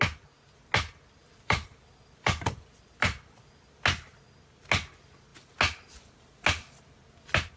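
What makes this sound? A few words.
bamboo chopping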